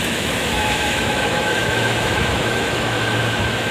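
JR Central electric commuter train moving along the platform: a steady rumble of wheels and motors with a faint, steady high whine.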